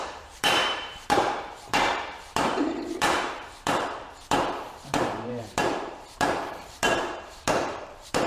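Dead blow hammer tapping steadily on a log splitter's hydraulic cylinder, about one and a half knocks a second with a short metallic ring after each, driving the piston and rod back into the bore where the new seals make it go in tight.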